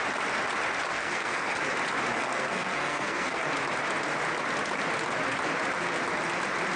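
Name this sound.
applause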